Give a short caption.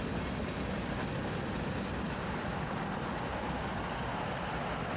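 Freight train of tank cars rolling by, its wheels clicking over the rail joints.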